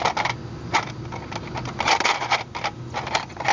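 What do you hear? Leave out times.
Titanium tent stakes clinking and scraping as they are pushed through the holes of a thin metal stove windscreen, with the sheet crinkling in the hands: irregular small metallic clicks and rustles, busiest in short spells. A steady low hum runs underneath.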